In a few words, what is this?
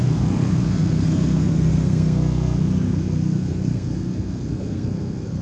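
motor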